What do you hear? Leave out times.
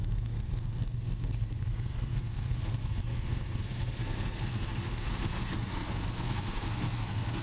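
TLK passenger train pulling out of a station, heard from its last carriage: a steady low rumble of the running gear.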